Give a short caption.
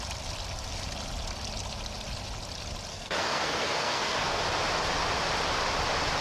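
Water trickling down a muddy bank.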